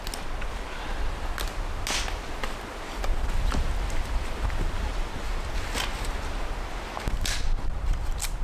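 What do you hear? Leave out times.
Firewood being split on a wooden chopping block: a run of sharp, irregular chopping strikes with wood cracking apart.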